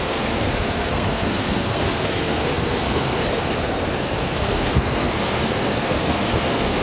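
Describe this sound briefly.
Creek water rushing over rocky rapids: a steady, unbroken rush.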